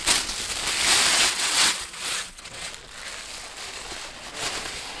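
Tissue paper crinkling and rustling as it is crumpled by hand and stuffed into a paper gift bag, loudest about a second in and then softer.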